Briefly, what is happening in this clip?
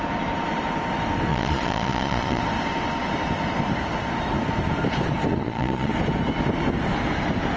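ZSSK Class 750 diesel locomotive pulling away with a loco-hauled passenger train. Its diesel engine runs steadily under power and grows a little louder as the train gathers speed, with the rumble of the train rolling along the track.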